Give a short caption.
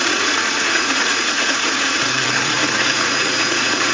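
Kalita NEXT G electric burr coffee grinder running steadily, grinding a dose of coffee beans.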